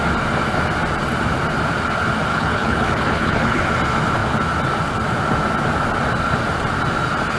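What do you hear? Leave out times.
Motor scooter riding at steady speed, heard from its handlebar: a continuous mix of engine, road and wind noise with a steady whine over it.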